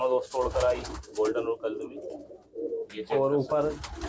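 Domestic pigeons cooing close by, several wavering coos one after another, with a brief low rumble about a second in.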